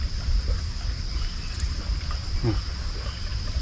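Outdoor ambience: an uneven low rumble under a steady high-pitched insect drone, with one brief faint sound about two-thirds of the way through.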